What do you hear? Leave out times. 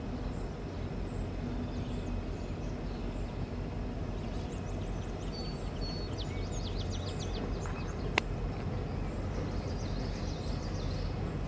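Low, steady rumble of a distant diesel freight locomotive, growing slowly louder as the train approaches.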